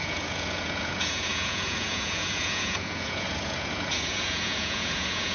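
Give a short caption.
Drill press motor running steadily, with repeated bursts of gritty hiss as a wet 6 mm sintered diamond drill bit grinds through 8 mm glass.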